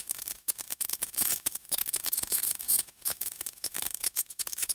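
Quick, irregular light clicks and taps, several a second, of wooden beehive pieces being handled and set down on a wooden floor.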